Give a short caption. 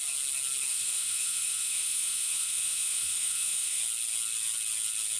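Stan's NoTubes NEO rear hub freewheeling on a coasting bicycle wheel: its freehub ratchet clicks in a fast, even buzz that slowly drops in pitch as the wheel slows.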